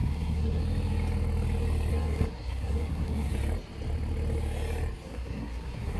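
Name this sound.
off-road vehicle engine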